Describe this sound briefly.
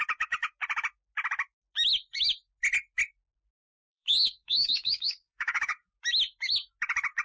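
Female green leafbird (cucak hijau) calling: rapid chattering runs of short chirps and harsher notes.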